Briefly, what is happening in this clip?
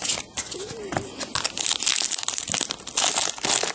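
Trading-card pack wrapper being torn open and crinkled in the hands, with cards rustling against each other.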